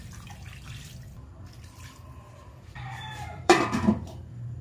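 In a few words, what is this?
pot lid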